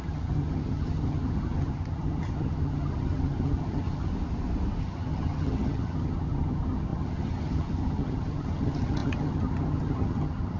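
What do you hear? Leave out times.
Steady engine and road rumble inside the cab of a U-Haul cargo van on the move.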